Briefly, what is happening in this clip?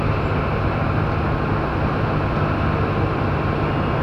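Steady, loud jet noise from a Boeing 777 freighter sitting on the ramp, with a low steady hum underneath.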